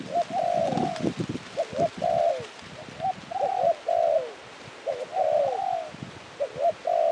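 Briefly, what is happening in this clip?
A dove cooing over and over in quick runs of short, low notes that bend downward in pitch, with brief pauses between runs.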